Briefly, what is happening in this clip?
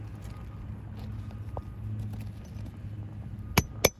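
Flat pry bar scraping and clicking under three-tab asphalt shingles as the tabs are pried loose.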